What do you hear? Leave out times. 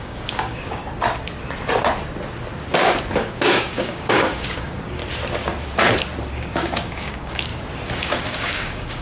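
Chopsticks and bowl lids clinking and knocking against small bowls at a table, in irregular clatters.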